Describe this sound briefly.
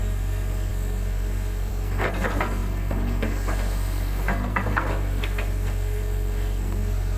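Hitachi hydraulic excavator's diesel engine running steadily, heard from inside the cab.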